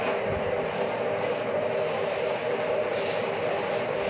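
A steady background hum with a couple of faint held tones, and faint rubbing as a chalkboard is wiped clean.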